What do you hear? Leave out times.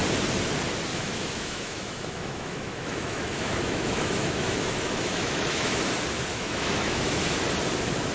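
Waves washing onto a beach.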